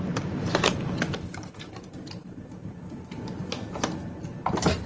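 A cardboard product box being handled and opened: irregular clicks, taps and rustles of the packaging, with a cluster of sharper clicks near the end as the pouch is pulled out.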